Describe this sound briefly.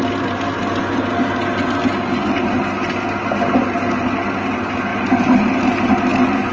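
Industrial chopping machine running, a dense, steady crackling noise over a machine hum, as of material being chopped.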